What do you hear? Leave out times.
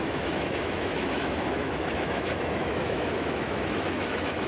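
Freight cars of a Union Pacific manifest train rolling past: loud, steady noise of steel wheels running on the rails.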